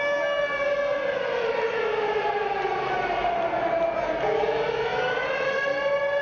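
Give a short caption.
Air-raid siren wailing through the concert PA as the band's walk-on intro.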